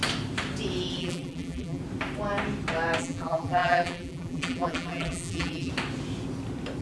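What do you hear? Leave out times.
Chalk tapping and scratching on a chalkboard as an equation is written: a scatter of short sharp clicks over a steady low room hum. A woman's voice speaks quietly in short snatches between the strokes.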